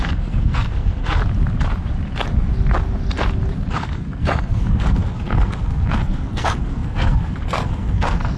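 Footsteps of a hiker walking on a dirt and gravel trail, a crunching step about twice a second, over a low, uneven rumble.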